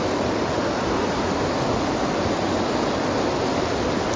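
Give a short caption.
Fast whitewater of a river at high runoff rushing around a small raft: a steady, even rush with no breaks.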